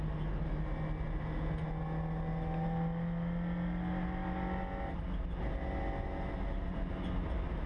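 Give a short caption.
Toyota AE86's 20-valve four-cylinder engine at racing speed, heard from inside the cabin, its note climbing in pitch under full throttle and dropping back at gear changes and lifts, with two long pulls up through the revs. Steady road and wind noise runs beneath it.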